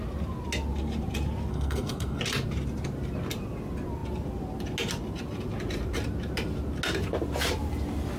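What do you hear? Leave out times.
Scattered sharp clicks and light knocks of metal and plastic copier fuser parts being handled and fitted together.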